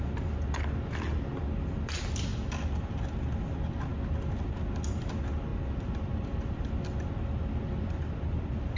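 Scattered light clicks and taps as wire ends are worked into a control panel's terminal blocks by hand, over a steady low hum. A short high beep sounds near the end.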